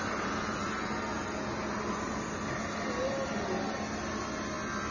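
Steady machinery noise: a continuous even drone with a low hum underneath, unbroken throughout.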